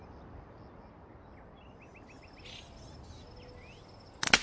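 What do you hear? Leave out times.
Forest ambience with a steady hiss and many birds chirping.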